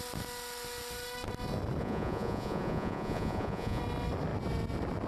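Bixler 2 RC plane's electric pusher motor and propeller, heard from the onboard camera: the motor settles into a steady whine just after winding up in pitch. Less than one and a half seconds in, a loud rush of wind over the microphone takes over as the plane gets under way, the motor's whine still faint beneath it.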